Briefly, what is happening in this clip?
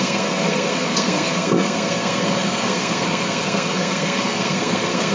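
A knife cutting through a potato in a hasselback potato cutter.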